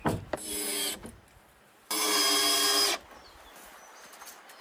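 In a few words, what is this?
cordless drill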